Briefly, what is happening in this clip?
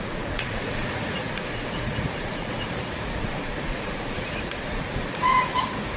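Birds chirping.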